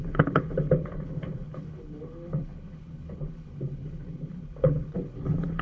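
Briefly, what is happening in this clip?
Small waves slapping and knocking irregularly against the side of an aluminium fishing boat, over a steady low rush of water.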